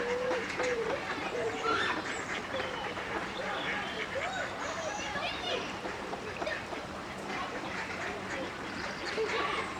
Soundscapes > Nature
A morning recording at Wolseley Nature Reserve, Staffordshire. Zoom H6 Studio, Mono. XY Mics.
human-voices, birds, field-recording, children